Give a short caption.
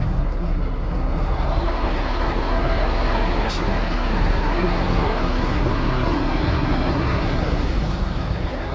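Loaded Ural six-wheel-drive dump truck's engine working as the truck drives through deep mud.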